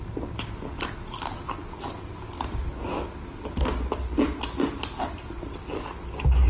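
Close-miked mouth noises of chewing and biting into braised squid: irregular wet smacks and small clicks. A low thump near the end is the loudest sound.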